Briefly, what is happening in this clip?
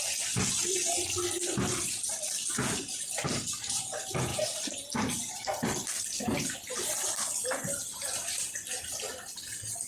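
Chorizo sausages sizzling in hot oil in a metal wok: a steady high hiss with many sharp pops and clicks scattered through it.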